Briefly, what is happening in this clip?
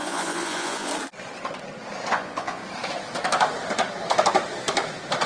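Skateboard wheels rolling on pavement.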